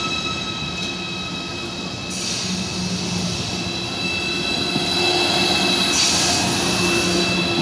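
Deutsche Bahn ICE electric train rolling slowly past along the platform: a steady whine of several tones over the wheel rumble, with hiss rising about one and a half seconds in and a short burst of hiss around six seconds.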